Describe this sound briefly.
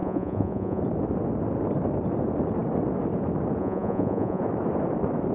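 Steady loud rush of wind buffeting the microphone of a camera on a mountain bike descending a dirt trail at speed, mixed with the rumble of the bike over the ground.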